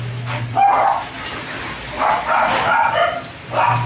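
A dog barking repeatedly in short bursts, several in quick succession in the middle, over a steady low hum that stops about a second in and comes back near the end.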